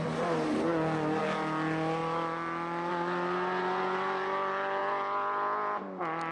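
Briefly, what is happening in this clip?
Peugeot 309 GTI 16 rally car's engine revving hard, its pitch climbing through each gear and dropping at every shift or lift for a corner.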